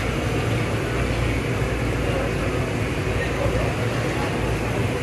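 Hot oil sizzling and bubbling steadily in a large karahi as battered pieces deep-fry, over a low steady rumble.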